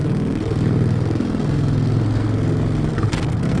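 Harley-Davidson V-twin motorcycle engine running under way, its pitch dipping and rising several times as the throttle is rolled off and on. A short click sounds a little after three seconds in.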